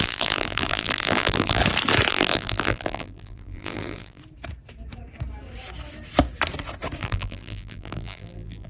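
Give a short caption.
A foil Pokémon booster pack being torn open and crinkled by hand.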